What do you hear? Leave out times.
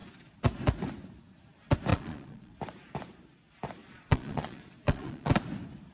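Black Scorpion 1.4G consumer firework cake firing in rapid succession.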